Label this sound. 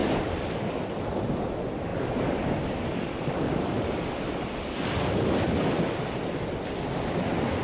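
sea waves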